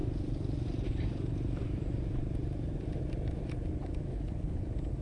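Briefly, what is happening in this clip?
A motor engine passing close by.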